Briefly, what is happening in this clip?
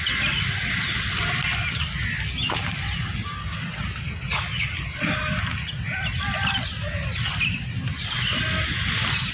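Many birds chirping and calling, overlapping short calls throughout, faint, over a low steady rumble.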